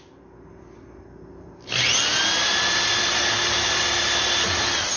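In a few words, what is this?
electric drill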